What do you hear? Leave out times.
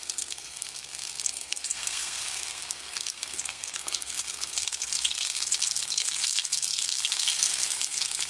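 Battered taranome (Japanese angelica-tree shoots) frying as tempura in hot oil.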